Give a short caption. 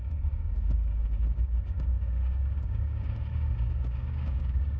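Snowmobile running at a steady speed: a strong low rumble from the engine and track with a thin steady whine above it, and frequent sharp clicks throughout.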